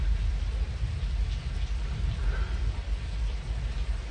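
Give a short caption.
Heavy rain falling steadily, an even hiss over a deep continuous rumble.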